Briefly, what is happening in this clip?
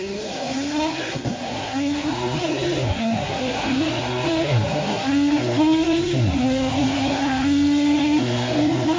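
Audi car engine: first running at a wavering, fairly steady pitch.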